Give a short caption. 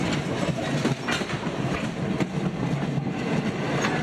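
Wooden passenger coaches of a heritage steam train rolling past close by: a steady rumble of steel wheels on rail, with irregular sharp clicks as the wheels pass over the track joints.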